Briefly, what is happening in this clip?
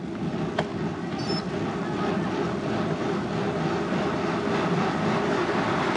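Wind rushing over the camera microphone and road-bike tyres humming on asphalt as the bike picks up speed to racing pace, growing gradually louder.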